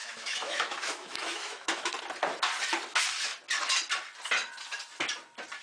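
Irregular metallic clattering and clinking, many small knocks in quick succession, like metal objects being rattled or handled.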